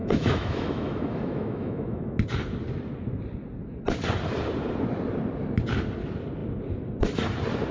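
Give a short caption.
Aerial fireworks going off in a steady sequence.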